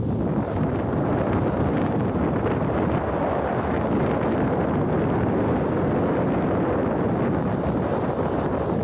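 Fast, turbulent river water rushing and churning in a steady loud wash, with wind buffeting the microphone.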